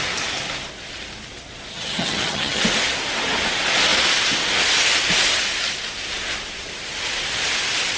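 Thin plastic bag rustling and crinkling as it is pulled and lifted off a figure, in uneven swells that are loudest about halfway through, with a few light knocks.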